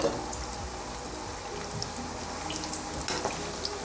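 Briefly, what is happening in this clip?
French fries sizzling and bubbling in deep, hot oil on full flame.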